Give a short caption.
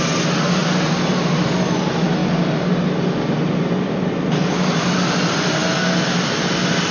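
Handheld electric sander running without a break as it sands a wooden stair tread. It makes a steady hum, with a faint whine that drifts a little in pitch as the sander is pushed across the board.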